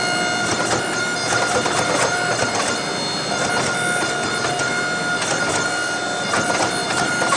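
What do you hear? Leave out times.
Hydraulic forging press running with a steady whine while it squeezes a glowing layered steel billet, with crackling ticks from the hot steel.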